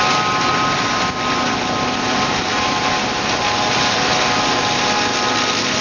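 John Deere 7950 self-propelled forage harvester chopping maize under load: a steady engine drone with a high, even whine over it as the crop is cut and blown through the spout.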